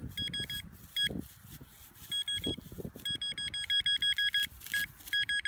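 Metal detector sounding a high, steady-pitched tone in repeated beeps and quick runs of beeps as its coil is swept back and forth over a buried target, the signal that the operator reads as a quarter. A low rumble runs underneath.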